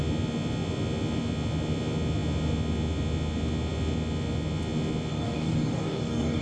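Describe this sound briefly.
Jet engines of a Boeing airliner heard from inside the cabin during the climb after takeoff: a steady, loud drone and rumble with several steady whining tones over it.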